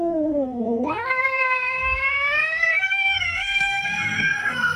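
Domestic cat yowling in one long, unbroken call. It starts low and dips, jumps up in pitch about a second in and holds there, then slides down again near the end.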